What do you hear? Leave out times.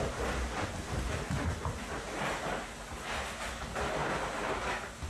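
Six-week-old Smooth Collie puppies moving and scuffling on a wooden floor.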